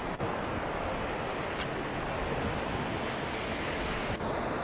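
Steady rushing noise of wind buffeting the microphone, with surf breaking on the beach.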